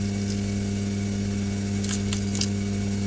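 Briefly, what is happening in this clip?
Steady hum of a hot air rework gun's blower running.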